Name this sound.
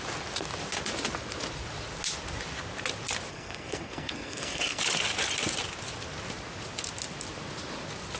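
chopping wood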